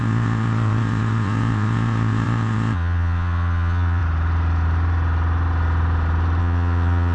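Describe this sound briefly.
The Oliver 1950's Detroit Diesel 4-53 two-stroke diesel engine running steadily as the tractor drives over a field.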